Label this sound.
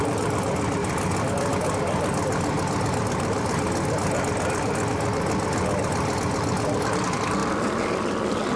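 drag car engine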